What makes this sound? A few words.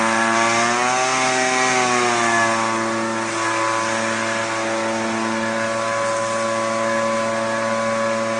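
motor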